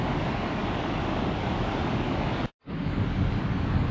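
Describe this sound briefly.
Ocean surf breaking on a sandy beach, a steady rush, mixed with wind buffeting the microphone.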